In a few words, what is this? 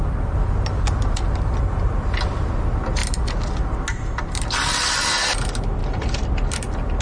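cordless ratchet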